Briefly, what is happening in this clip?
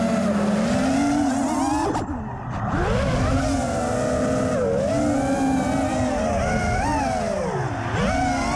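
Brushless motors and propellers of a 5-inch FPV freestyle quadcopter whining, heard from the camera on board, with the pitch rising and falling as the throttle is worked.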